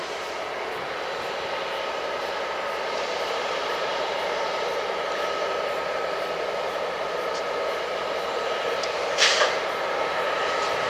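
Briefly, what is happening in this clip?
Diesel-electric freight locomotives (an EMD SD70M-2, a GE ES44DC and an EMD SD70MAC) running past, a steady mechanical din with a steady high whine in it. Three brief sharp noises stand out.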